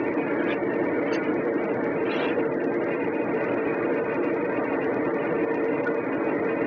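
A steady mechanical drone from a running machine, holding several even tones without change.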